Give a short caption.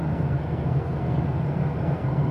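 Steady cabin noise of a passenger airplane in flight: a constant low engine hum with an even rush of air over it, heard from inside the cabin at a window seat.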